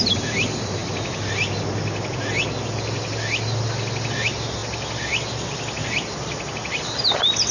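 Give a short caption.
Meadow bunting singing.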